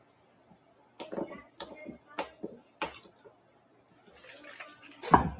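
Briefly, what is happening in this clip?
Knife knocking on a kitchen countertop while cutting a stick of butter, with handling of its wrapper.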